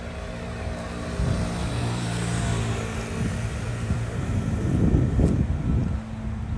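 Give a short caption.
A motor vehicle drives past.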